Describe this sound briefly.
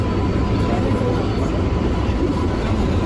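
Kawasaki R142A subway train standing at an underground platform, giving a steady low rumbling noise.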